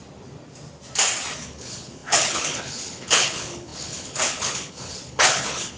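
Sharp, hissing exhales from a man doing dumbbell curls, one about every second, starting about a second in.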